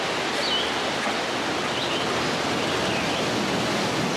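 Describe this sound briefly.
Woodland ambience.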